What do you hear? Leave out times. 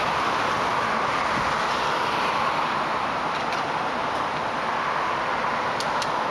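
Fire apparatus diesel engines running steadily.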